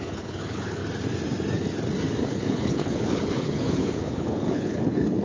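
Motorcycle engine running steadily while riding, heard from on the bike.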